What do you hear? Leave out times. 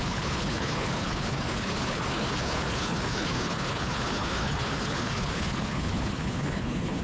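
Steady rushing of river water, an even, unbroken noise.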